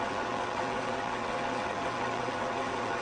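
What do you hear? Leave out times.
A film projector running: a steady mechanical whir and hum that does not change.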